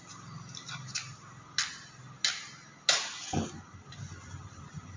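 A Bunsen burner being lit: four sharp clicks about two-thirds of a second apart, the last followed by a brief hiss, then a soft low knock.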